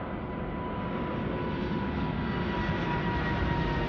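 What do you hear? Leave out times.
Emirates Boeing 777-300ER's GE90 jet engines at takeoff power as the airliner climbs out overhead. A steady jet roar grows louder, with a high whine that slowly falls in pitch.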